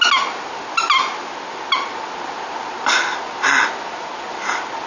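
A plush elephant squeaky toy squeaked by a Coton de Tulear biting on it: five short, sharp squeaks in the first two seconds, two quick pairs and then one more. About three seconds in come a few softer, breathy puffs from the dog.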